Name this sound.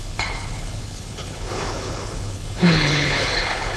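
sigh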